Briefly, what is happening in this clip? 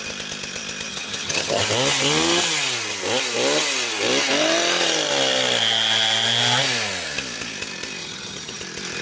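Chainsaw fitted with a Husqvarna X-Cut chain idling steadily.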